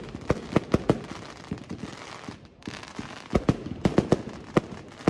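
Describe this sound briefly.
Aerial fireworks display.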